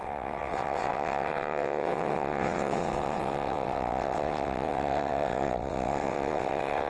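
Street traffic with motorcycle engines running close by, swelling about one and a half seconds in; a single sharp click about five and a half seconds in.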